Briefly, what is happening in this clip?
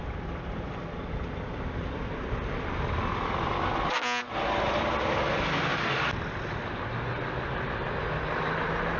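Diesel engines of DAF and Scania tractor units pulling away and passing one after another.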